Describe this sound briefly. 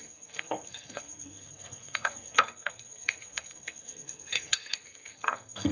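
Metal spoon clinking and scraping on a plate of noodle omelet, in scattered sharp taps, over a steady high-pitched trill.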